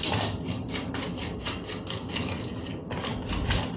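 Rapid, light clicking, several clicks a second, as the loosened bar nuts on a Husqvarna 572XP chainsaw's clutch cover are turned off by hand.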